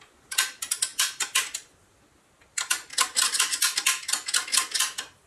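Winch crank on a pressed-steel toy tow truck being turned by hand, its ratchet clicking rapidly as the tow chain winds in. There are two runs of quick metal clicks: a short one about half a second in and a longer one of about two and a half seconds from about two and a half seconds in.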